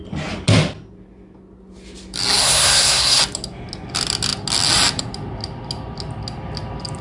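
Knocks as the basket goes in and the air fryer oven closes, then the rasp of its timer knob being wound, after which the mechanical timer ticks evenly at about three ticks a second.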